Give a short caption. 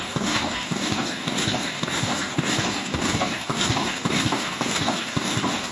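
Automatic wire mesh welding machine running, its welding heads and pneumatic cylinders firing in a rapid, rhythmic clatter as cross wires are resistance-welded into mesh panel.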